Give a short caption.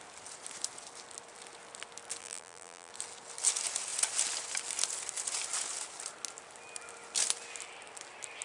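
Small twig campfire crackling and hissing, with irregular snaps and a couple of sharp pops.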